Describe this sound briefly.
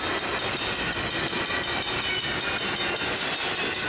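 Double-stacked container well cars of a long intermodal freight train rolling past close by: a steady rumble and clatter of steel wheels on rail.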